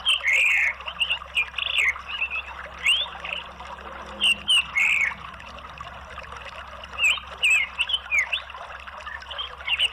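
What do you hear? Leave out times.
Orange-headed thrush calling in clusters of short, quick chirps and slurred notes with brief pauses between, over a steady background of running water.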